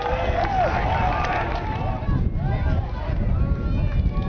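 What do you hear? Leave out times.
Pitchside sound of an amateur football match: indistinct shouts from players and spectators over a steady low rumble.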